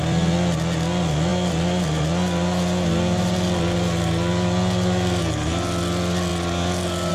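ATOM 561 petrol lawn edger running at high speed as its blade cuts along the kerb edge, the engine note dipping briefly a few times under load. The engine winds down and stops near the end.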